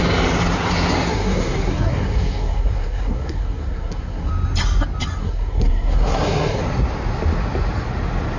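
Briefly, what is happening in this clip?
Steady low rumble of a car driving, heard from inside the car.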